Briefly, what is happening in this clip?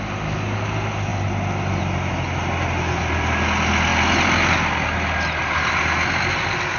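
City buses running and pulling past.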